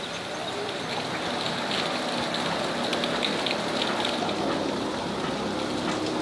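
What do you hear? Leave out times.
Steady rain hissing, with scattered small drip ticks.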